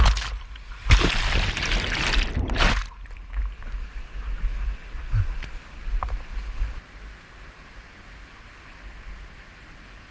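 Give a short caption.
Whitewater rushing around a kayak as it runs a rapid.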